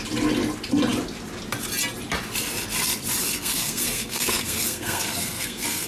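Water running from a kitchen faucet as hands are washed under it, with scattered light clinks and knocks of kitchenware.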